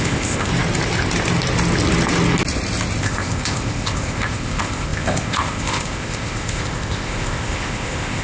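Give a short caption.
Hands mixing spice powder, flour and egg into a paste in a ceramic bowl: soft gritty rustling and squishing with a few light clicks.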